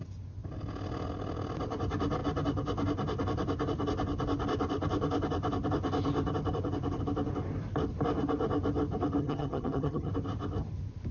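Glass dip pen scratching faintly on paper while strokes and zigzags of a brown ink swatch are written. It stops about ten and a half seconds in, with one small tap partway through.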